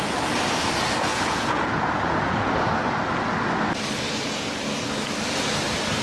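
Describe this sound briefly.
Steady outdoor noise: wind on the microphone with distant road traffic, changing abruptly a few times.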